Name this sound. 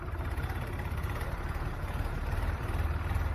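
tractor engine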